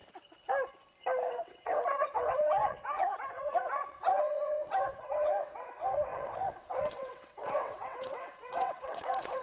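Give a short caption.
A pack of beagles baying on a rabbit's track: many short, overlapping bays in quick succession, the hounds giving voice because they have the scent line again.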